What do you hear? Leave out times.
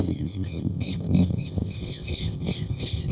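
A flock of birds calling.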